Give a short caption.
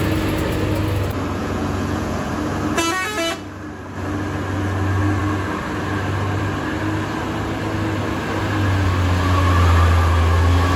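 Heavy diesel truck engines running with a deep steady rumble, with vehicle horns sounding over them.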